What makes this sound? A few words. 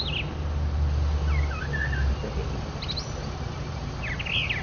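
bird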